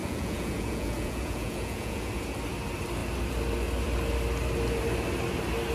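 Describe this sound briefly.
Metro-North M8 electric multiple-unit train moving slowly past at close range: a steady low rumble with the hum of its motors and rooftop ventilation units.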